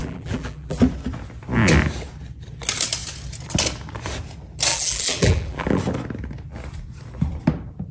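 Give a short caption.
Carpet padding and runner rustling and scraping as they are handled, with scattered knocks.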